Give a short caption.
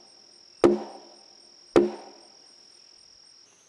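Repeated blows of a striking tool driving oak wedges into timber sill joints.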